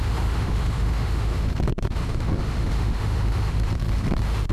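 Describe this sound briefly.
Loud wind buffeting the microphone on a moving motorboat, a steady low rumble with the boat's engine and wake churning underneath.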